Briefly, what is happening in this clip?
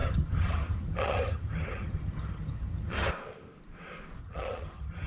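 A climber breathing hard from exertion.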